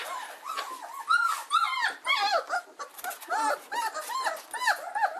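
German shorthaired pointer puppies whimpering and squealing, many short high cries overlapping several times a second.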